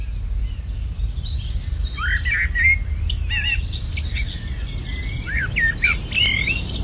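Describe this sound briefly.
Songbirds singing in short, quick phrases with brief pauses, more than one bird at times, over a low steady rumble.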